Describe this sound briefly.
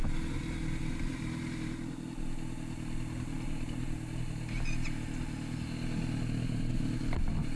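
Motorcycle engines idling close by.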